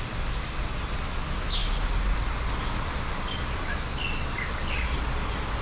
in the Park, Traffic sound, Insects sound, sound of the birds